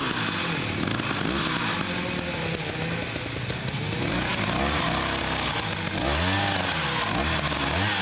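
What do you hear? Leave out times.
Two-stroke chainsaw cutting into the base of a large tree trunk, the engine speed dipping and climbing again several times as the bar bites into the wood.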